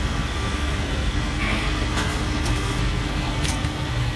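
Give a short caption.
Vacuum membrane press running through its vacuum cycle.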